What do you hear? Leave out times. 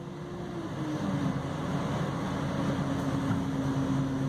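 MAN Lion's City Hybrid city bus heard from inside the cabin while driving: the electric drive's whine falls as the bus slows.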